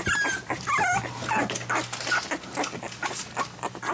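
Nineteen-day-old puppy eating soft gruel: a few high squeaks and whimpers in the first second, then wet smacking and lapping clicks.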